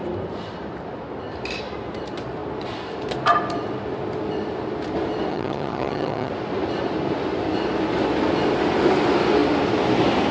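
Amtrak Acela Express high-speed electric trainset approaching and running past the platform, its rail noise growing steadily louder over the last several seconds. Two sharp clicks, the louder one about three and a half seconds in.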